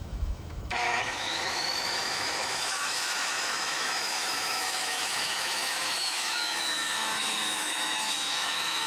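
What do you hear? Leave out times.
Corded circular saw.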